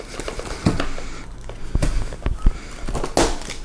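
A cardboard diamond painting kit box and its plastic-wrapped contents handled clumsily with plastic tiny hands: rustling and crinkling, with several sharp knocks and bumps, the loudest in the second half.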